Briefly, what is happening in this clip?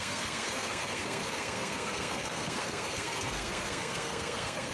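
Farm irrigation pumpset engine running steadily, with a steady rushing noise over its low, even firing.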